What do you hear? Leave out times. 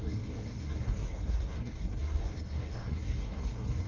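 Small yellow plastic exercise wheel spinning steadily under a mouse running fast, over a steady low hum and faint voices in the background.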